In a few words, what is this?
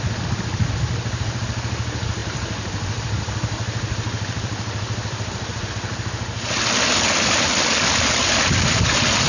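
water pipe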